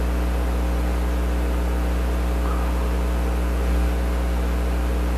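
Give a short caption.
Steady electrical mains hum with a layer of background hiss, unchanging throughout.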